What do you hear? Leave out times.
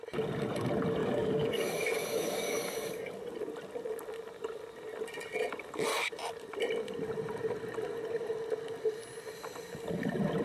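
Underwater sound of a scuba diver: regulator breathing with bursts of exhaled bubbles, over a steady hum, with occasional sharp clicks.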